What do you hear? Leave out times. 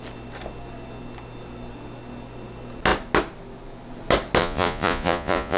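Sharp knocks over a steady low hum.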